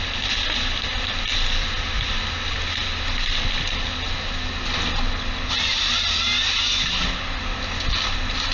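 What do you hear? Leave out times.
Timberjack 1470D forest harvester processing a spruce stem.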